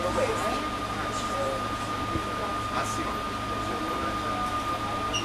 take the Cage train, partenza, il treno lascia la stazione, 31/maggio/2008 h14.30 ca